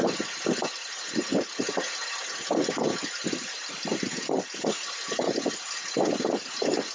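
Chevy Venture engine idling hot with its electric radiator cooling fans running, switched on by the coolant reaching about 226 °F. Under a steady hiss the sound comes in uneven pulses, a few a second.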